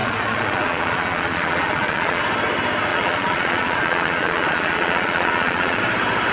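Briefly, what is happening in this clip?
Honda diesel engine running steadily with a fast, even pulse, driving a horizontal ribbon feed mixer whose spiral blades churn a full load of dry livestock feed.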